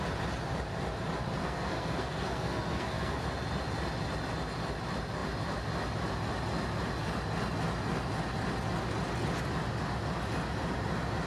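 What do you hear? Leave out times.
CN GE C44-9W diesel-electric locomotive running steadily as it rolls slowly past, with wheel and rail noise.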